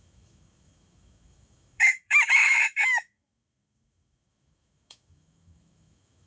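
A rooster crowing once: a short crow of about a second, broken into a few notes, starting about one and a half seconds in.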